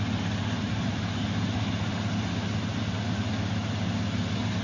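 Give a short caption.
Gatra rice combine harvester running steadily while it harvests a rice paddy, a constant deep engine drone with an even noisy wash above it.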